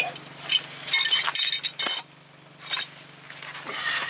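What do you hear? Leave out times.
Metal clinks and clatter of a C-frame ball joint press and its adapter cups being handled and worked at a truck's steering knuckle, in scattered knocks and taps.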